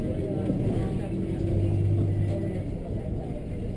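City bus running along, heard from inside the cabin: a steady low engine and road rumble, with the engine drone coming up more clearly for about a second in the middle.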